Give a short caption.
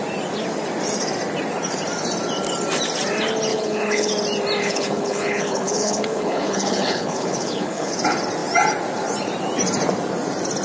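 Birds chirping and calling over a steady background hum, with a few small clicks from bonsai wire being handled.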